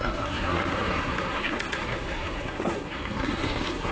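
Mountain bike rolling over a dirt trail: steady tyre and rattle noise, with two sharp knocks, the louder about three seconds in.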